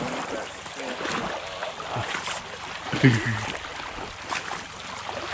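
Shallow mountain creek running over a gravel riffle, a steady rushing hiss, with a short burst of a person's voice about three seconds in.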